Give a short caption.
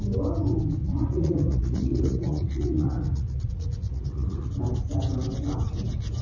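Hands rubbing together and fingers moving close to the microphone, making a dense, crisp crackle of skin on skin.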